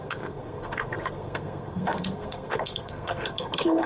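Small hard-plastic clicks and taps as an SDX figure's loose parts are picked out of its clear plastic packaging tray. A few scattered clicks come first, then a quicker run of sharp ones in the second half.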